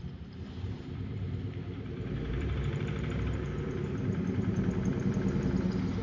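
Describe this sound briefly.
An old 1955 Chevrolet sedan's engine running as the car drives slowly up, growing steadily louder as it approaches.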